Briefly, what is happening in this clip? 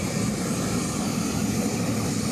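Bell Boeing V-22 Osprey's Rolls-Royce AE 1107C turboshaft engines running during warm-up on the ground, a steady loud turbine whine over a dense rumble.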